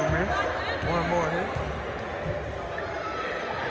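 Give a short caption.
Basketball bouncing on a hardwood gym floor, with players' and spectators' voices echoing around a large gym.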